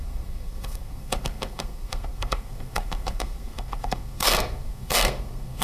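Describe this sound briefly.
Keychron M6 wireless mouse's main scroll wheel being turned, giving sharp notched ticks.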